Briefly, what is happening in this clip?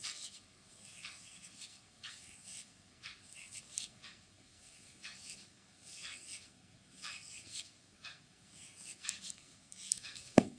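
Graphite pencil scratching on drawing paper in many short, quick strokes as feather and branch marks are sketched, faint throughout.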